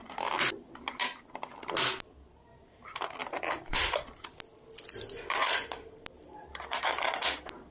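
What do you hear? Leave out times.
Pencils, erasers and other small stationery being handled and set into a plastic pencil case, clicking and tapping against the plastic.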